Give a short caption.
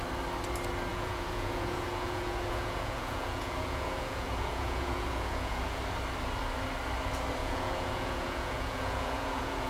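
Inside a moving 1950 Otis single-speed traction elevator car: a steady low rumble and hum of the car travelling, with the cab's ventilation fan running throughout.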